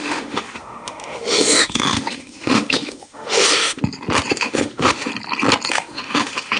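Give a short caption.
Close-miked chewing of crisp pickled radish (ssam-mu): irregular wet crunches and mouth sounds.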